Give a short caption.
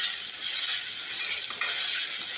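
Sliced onions sizzling in hot mustard oil in a metal kadhai, stirred with a steel spatula that scrapes across the pan now and then. The onions are being fried until they turn red.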